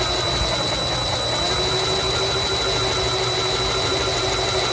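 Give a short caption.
Cordless DeWalt impact driver hammering steadily as it drives a hex washer-head screw through a steel wall panel into wood. The screw is slow to bite because it has little drill point for going metal to wood. The motor's pitch wavers.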